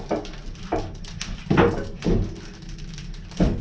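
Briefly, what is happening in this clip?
Firewood being loaded into a burning wood stove: a series of irregular knocks and clunks as split logs hit the firebox, over the crackle of the fire.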